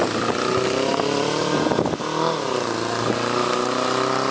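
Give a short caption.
1992 Suzuki Katana 600's inline-four engine running after years off the road with rebuilt carburettors.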